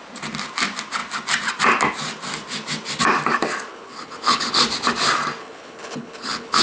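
Knife cutting through a crisp apple on a wooden cutting board: crunchy, rasping strokes as the blade goes through the fruit and meets the board. They come in three bouts: a long run at the start, a shorter one past the middle and another near the end.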